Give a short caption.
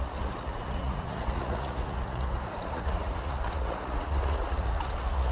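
Strong wind buffeting the microphone: a low, steady rush that swells and dips in gusts.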